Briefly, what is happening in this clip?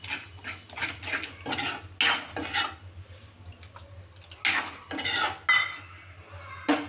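A metal spoon scraping and clinking against a kadai while stirring thick onion-tomato masala frying in a little water.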